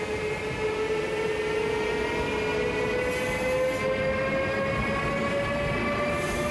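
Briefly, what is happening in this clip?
SNCB class 18 electric locomotive pulling a train of double-deck coaches, accelerating past over the rumble of wheels on rail. Its traction whine climbs steadily in pitch as it gathers speed.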